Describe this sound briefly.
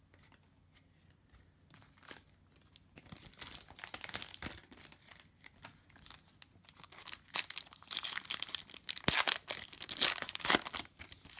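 Shiny foil trading-card pack wrapper crinkling and tearing as it is ripped open by hand.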